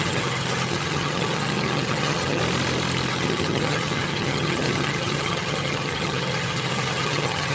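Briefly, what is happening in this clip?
Beagle Pup light aircraft's piston engine idling steadily, its propeller turning.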